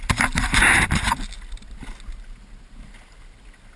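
A short burst of several sharp knocks and a splash against a small wooden sailing canoe, lasting about a second, starting about a third of a second in. Then faint steady water lapping at the hull, with a little wind on the microphone.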